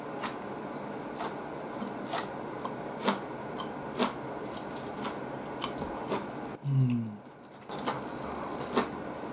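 Close-up chewing of tsukemen noodles, with sharp wet mouth clicks about once a second. A brief falling hum from the eater comes about two-thirds through.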